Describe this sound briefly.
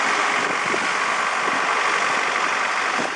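Tractor engine running at a distance as it tows a fishing boat on its trailer up a sand beach, with a faint steady whine and a constant hiss. Wind buffets the microphone with irregular low rumbles.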